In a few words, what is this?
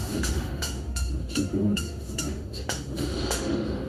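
squeaky toy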